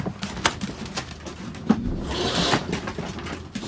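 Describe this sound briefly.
Chihuahuas moving about in wire crates: scattered clicks, knocks and rattles of claws and crate wire.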